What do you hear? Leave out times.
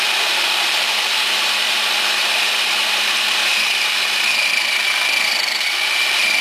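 Electric food processor (vegetable shredder) running steadily as chives are pushed down its feed chute and shredded.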